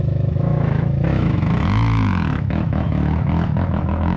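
A mini bike's small engine running, revved up and back down about two seconds in, followed by light clattering.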